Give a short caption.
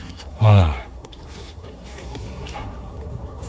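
Noodles and broth of a spicy seafood ramyeon being slurped loudly, in a string of short slurps with pauses between.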